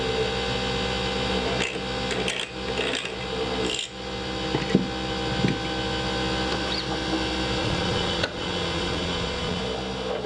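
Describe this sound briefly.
Mini wood lathe running with a steady motor whine while a turning tool cuts and scrapes a spinning bottle-stopper blank of Alumilite resin and cactus-juice-stabilized maple burl. The rasp of the tool comes and goes over the motor.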